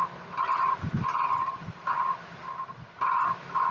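An animal calling in the background: short calls repeated at one pitch, about two or three a second, unevenly spaced.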